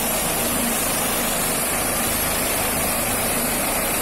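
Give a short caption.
Single-engine turbine helicopter running on the ground with its main rotor turning before takeoff.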